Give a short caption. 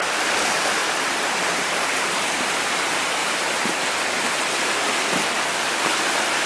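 The River Torridge in spate after heavy rain: swollen, muddy floodwater rushing steadily over and around rocks.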